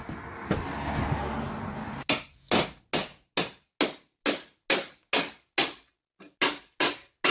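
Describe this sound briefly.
Hammer striking a flat steel pry bar to drive it in under an old door jamb and threshold and pry the wood loose.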